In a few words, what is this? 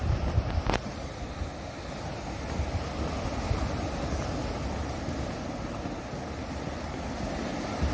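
wind and surf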